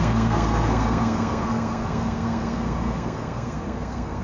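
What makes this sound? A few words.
engine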